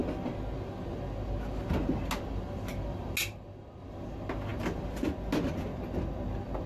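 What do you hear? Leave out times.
Handling noises from unpacking a cardboard box: paper rustling, small clicks and knocks as the plastic packing strap is worked off the box top.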